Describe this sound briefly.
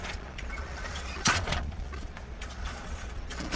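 Indoor range target carrier running, bringing a paper target up its track to the shooting bench over a steady low hum.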